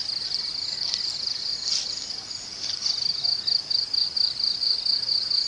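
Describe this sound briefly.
Insects chirping in a faint, steady, high pulsing trill.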